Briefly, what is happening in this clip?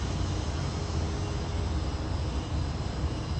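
A steady low rumble of background noise, even throughout with no distinct knocks or clicks.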